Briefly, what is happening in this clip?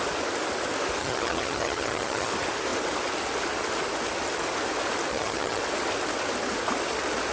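Flowing stream water running with a steady, unbroken rushing sound.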